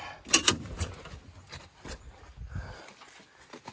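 Cab door of a Kubota utility vehicle being unlatched and opened. There are two sharp clicks about half a second in, then lighter knocks and rattles.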